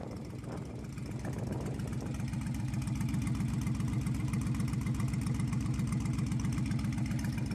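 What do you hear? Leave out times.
Honda VTX1300C's V-twin idling loudly through a freshly installed Cobra Swept aftermarket exhaust.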